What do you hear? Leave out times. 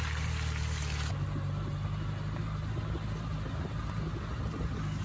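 Vehicle engine running steadily, heard from inside the cab while driving over a muddy track.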